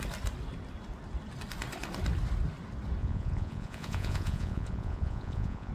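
Female mallard bathing, slapping its wings and splashing in shallow water in three bursts of quick splashes about two seconds apart, over a low rumble.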